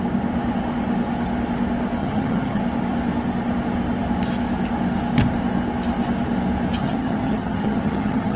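A steady low mechanical hum, with a few faint metal clicks as pliers squeeze a metal piece onto the rig's steel wires, and one short knock about five seconds in.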